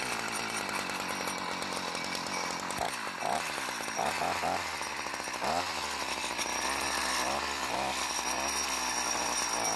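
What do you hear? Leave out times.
Hecht 124R brush cutter's small two-stroke engine starting suddenly and running unevenly.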